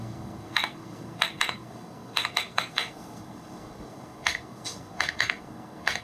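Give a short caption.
Stabilizer test on an Akko SPR67 mechanical keyboard with KTT Macaron Yellow linear switches. The large stabilized keys, such as shift, are pressed and released one at a time, each giving a short clack and its return.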